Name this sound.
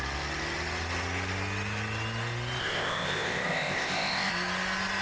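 motorcycle engine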